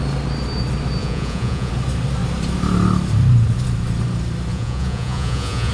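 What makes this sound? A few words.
traffic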